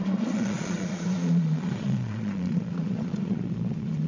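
A car engine running, its pitch rising and then falling over the first two seconds or so before holding steady.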